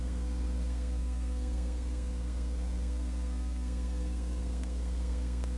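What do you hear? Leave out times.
Steady electrical buzz over hiss: a low hum with a ladder of fainter, higher fixed tones. It is transfer noise on the track of a silent 8mm home movie, with no sound from the scene itself.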